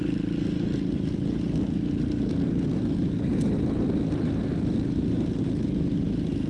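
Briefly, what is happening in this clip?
Yamaha Warrior 350 quad's single-cylinder four-stroke engine running as it is ridden over a dirt trail.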